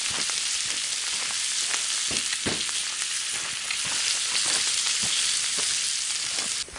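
Ribeye steak frying in butter: a steady sizzle with scattered sharp pops and crackles, which stops abruptly near the end.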